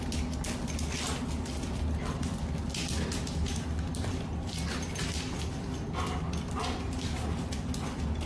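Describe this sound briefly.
Dalmatian's claws clicking and scrabbling on a hardwood floor as it dashes and pounces after a laser dot: quick irregular clicks and skitters.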